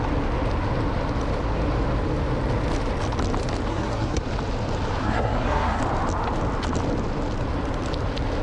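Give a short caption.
Steady city traffic and road noise heard from a moving bicycle, with cars passing.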